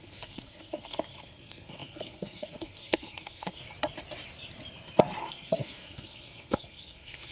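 Irregular light clicks and knocks from hands handling bamboo sticks, string and a metal milk can while setting a trap trigger, the sharpest knock a little past halfway, over a steady faint high hiss.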